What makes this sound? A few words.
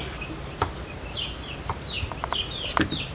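knife chopping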